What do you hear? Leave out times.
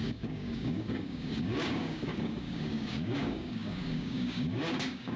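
Lamborghini Huracan's V10 engine running and being revved, its pitch climbing and dropping several times.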